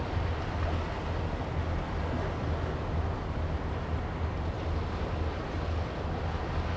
Small hill, Sound of the waves, Fishing boats in the distance
Zoom H2n MS +XY
Huxi Township, Penghu County, Taiwan, 21 October 2014